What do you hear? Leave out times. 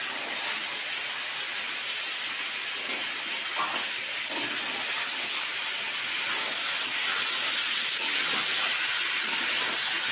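Steady sizzling of chicken and potatoes dry-frying (kosha stage) in an aluminium kadai, with a few sharp clinks of a metal spatula against the pan.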